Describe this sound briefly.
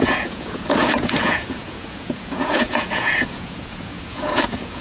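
Small kitchen knife cutting red potatoes into chunks on an end-grain wooden cutting board.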